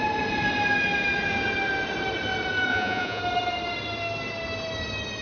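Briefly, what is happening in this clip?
ES2G Lastochka electric train pulling away from the platform, with its electric drive whining in several tones that slowly slide down in pitch over the rumble of the cars.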